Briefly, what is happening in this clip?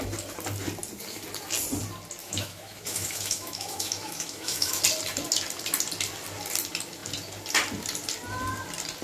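Egg-battered bread slice deep-frying in hot oil in an aluminium kadai: a steady sizzle with many small crackles and pops.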